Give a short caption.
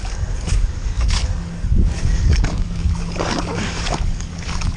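Shovels chopping and scraping into waterlogged turf and mud, with wet splashing as the blades go through standing water; the strokes come irregularly throughout.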